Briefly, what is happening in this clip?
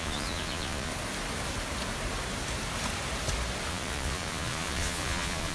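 Fast-flowing floodwater rushing past in a steady, loud, unbroken wash of noise.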